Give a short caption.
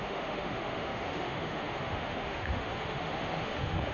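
Steady rushing noise with no distinct events.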